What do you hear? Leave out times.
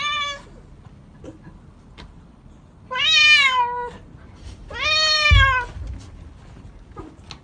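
A cat meowing loudly in protest at being held for a bath.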